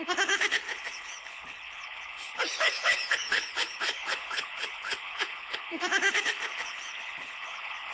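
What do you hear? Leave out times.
A woman laughing hard in repeated fits of quick 'ha-ha-ha' pulses, five bouts in all, over a steady hiss.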